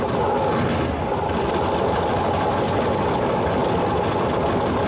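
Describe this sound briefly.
Crowd noise with drag-race car engines running.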